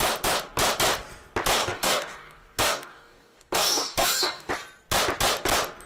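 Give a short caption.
Semi-automatic pistol fired in rapid strings of shots with a few short breaks between them, the steel targets clanging and ringing when hit.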